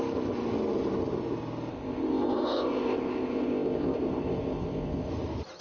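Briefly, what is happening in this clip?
A Chevrolet Camaro SS's V8 exhaust, heard from behind the car, idling and being free-revved again and again, its pitch sweeping up and falling back each time. It comes as a string of short clips with abrupt cuts, comparing the stock exhaust with Stainless Works headers and exhaust.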